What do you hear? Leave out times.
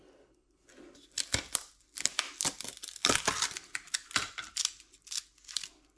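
A frozen plastic food tub being flexed and twisted to free a block of ice.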